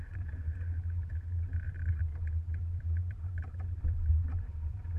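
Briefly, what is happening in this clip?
Wind buffeting the bow-mounted camera's microphone in a steady low rumble, with water hissing and splashing along the Alberg 30 sailboat's hull.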